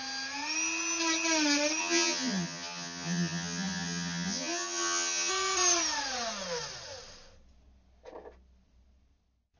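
A small high-speed electric drill drilling a radial hole into a brass sleeve on a lathe. The motor whines at speed, and its pitch drops and wavers as the bit cuts into the brass about two seconds in. The pitch recovers, then the motor spins down and stops. A single short click follows.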